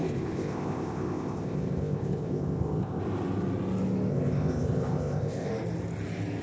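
Dirt-track Crate Sportsman stock cars running at race speed, several V8 engines at high revs, their pitch rising and falling as the cars go by.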